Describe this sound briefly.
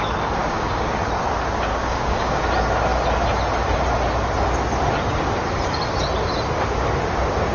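LMS Stanier 8F steam locomotive approaching with a passenger train.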